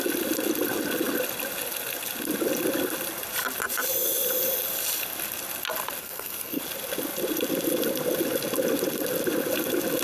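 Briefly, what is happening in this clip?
Scuba diver breathing through a regulator underwater.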